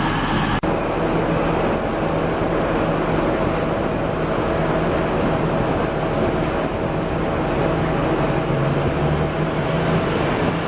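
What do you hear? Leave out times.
East Midlands Trains diesel trains, an HST with its Class 43 power car and a Meridian, idling at the platform. Their engines give a steady drone with a low hum.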